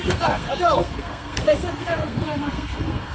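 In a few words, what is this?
car horn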